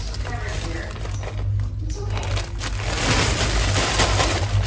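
Thin plastic bag crinkling as it is handled, louder from about three seconds in.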